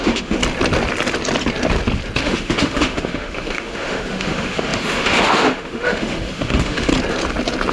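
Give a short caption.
Mountain bike riding down a rocky trail: tyres rolling and crunching over rock and loose stones, with frequent clicks and knocks throughout.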